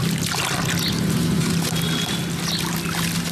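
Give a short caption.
Soaked sand-cement chunks being squeezed and crumbled by hand in a metal basin of water: sloshing, pouring and trickling as wet grit breaks apart and falls back into the water, with several louder splashes.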